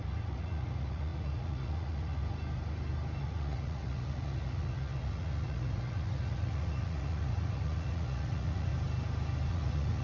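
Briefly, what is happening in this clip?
Approaching CSX diesel freight locomotive: a low engine rumble that slowly grows louder.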